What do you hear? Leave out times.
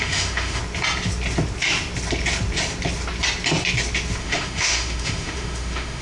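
Utensils tapping and clicking against a mixing bowl as coleslaw is tossed.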